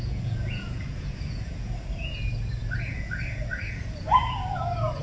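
Birds chirping: scattered short calls, a run of four quick repeated notes just past halfway, and a louder call that slides down near the end, over a low steady background hum.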